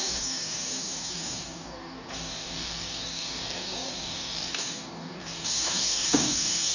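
Compressed air on a CNC lathe and its SMW Space Saver 2000 bar feeder hissing in long bursts, each a second or more, three times, over the machine's steady electrical hum.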